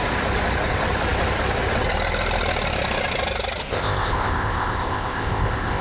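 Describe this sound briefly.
Steady rain with a trolley bus engine idling.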